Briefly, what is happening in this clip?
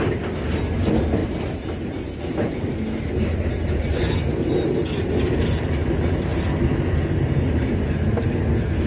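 Loaded log cars of a freight train rolling slowly past, wheels clacking over rail joints and rumbling.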